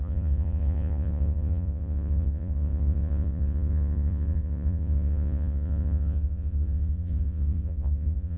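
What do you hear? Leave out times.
Steady loud low rumble throughout, with a few short light splashes of water.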